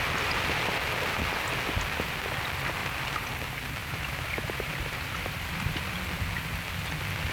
Noord West Buitensingel, Den Haag - hydrophone rec of a rain shower
Mic/Recorder: Aquarian H2A / Fostex FR-2LE
The Hague, The Netherlands, 17 May 2009